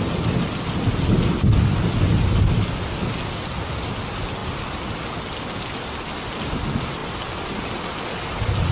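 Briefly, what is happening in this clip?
Steady rain falling.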